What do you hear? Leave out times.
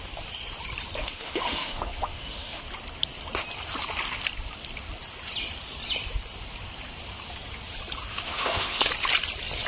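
Splashing and squelching in thick wet mud and shallow water as hands work through it and a tray of catfish is pushed along, with many short wet slaps.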